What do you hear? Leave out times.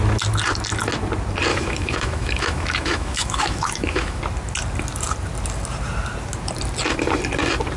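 Close-miked chewing of fresh fruit pieces from a skewer (blackberry, cucumber, strawberry). Many sharp, wet crunches and mouth clicks come at irregular intervals.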